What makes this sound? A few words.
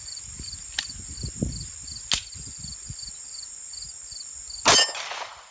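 pistol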